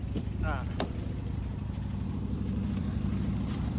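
A car engine idling close by, a steady low drone.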